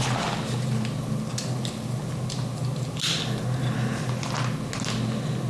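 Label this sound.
paper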